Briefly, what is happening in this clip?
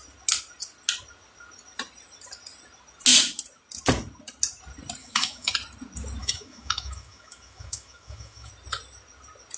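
A flat screwdriver clicking, scraping and knocking against the metal rectifier end of a Lexus LS430 alternator as it is levered at. Scattered sharp clicks and knocks.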